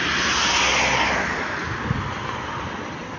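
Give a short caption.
An articulated city bus driving off.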